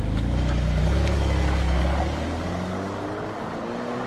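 Performance car engine revving hard as the car accelerates away, its pitch rising; about two seconds in the sound drops back, then climbs again more quietly.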